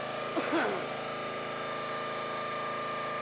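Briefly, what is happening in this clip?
Small gasoline engine running steadily on a log splitter, with a constant whine. A few short creaks and cracks come through at moments as wood splits.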